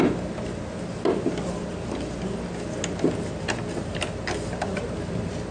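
Metal screwdriver clicking against the screws of a metal outlet cover plate as the plate is screwed on: two sharp clicks about a second apart near the start, then a run of lighter, irregular ticks.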